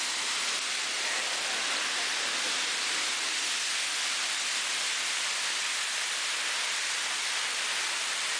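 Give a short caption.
Heavy rain pouring down on a flooded city street: a loud, steady hiss of water, with cars splashing through the standing water.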